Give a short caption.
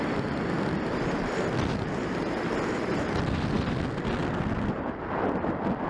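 Strong wind rushing over the onboard camera's microphone on a Passer-X RC electric glider in flight.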